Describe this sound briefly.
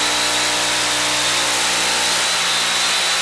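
X550AIOP quadcopter's motors and propellers whining over the analog FPV downlink's audio, under heavy hiss, the pitch wavering as the throttle corrects.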